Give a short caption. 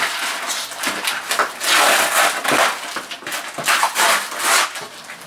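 Packaging being handled: plastic wrap and papers rustling and crinkling in bursts, with a few short knocks against the cardboard box.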